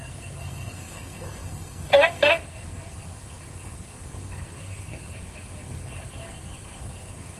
青蛙阿婆ㄟ家, 桃米里, Taiwan - Frog calls
Frog calls, Small ecological pool
Zoom H2n MS+XY